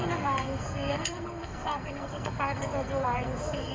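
Spoons and forks clinking against plates during a meal, with a sharp clink about a second in, under low conversation.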